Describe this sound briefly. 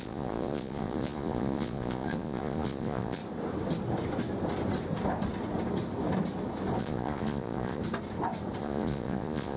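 Inside the cab of a GWR 57xx pannier tank steam locomotive.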